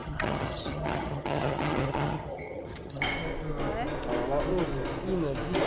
paris, la ferme du buisson, studio, setup
setup of a performance at the studio of the la ferme du buisson - the clicking and programming of the light board, conversations and noises of the genie
international city scapes - social ambiences and topographic field recordings